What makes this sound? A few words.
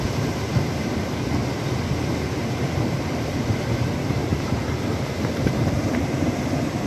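stream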